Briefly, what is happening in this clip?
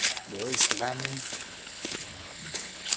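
Footsteps on grass and a dirt path, a scatter of faint, irregularly spaced soft steps, with a thin steady high-pitched tone behind them.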